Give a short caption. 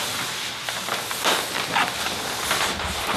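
A large sheet of Xpel Stealth paint protection film crinkling and crackling as it is handled and draped over a car's front end.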